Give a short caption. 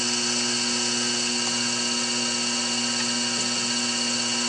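Electric potter's wheel motor humming steadily as the wheel spins, with one short click late on.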